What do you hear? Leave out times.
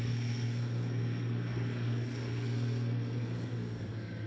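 Challenger 1 main battle tank on the move, its Perkins Condor CV12 V12 diesel engine running at a steady low drone with a thin high whine above it.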